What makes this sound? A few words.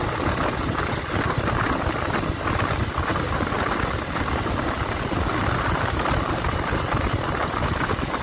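motorcycle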